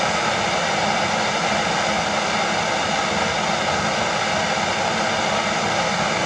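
Propane torch burning with a steady hiss, heating a welded metal wire frame so it can be bent.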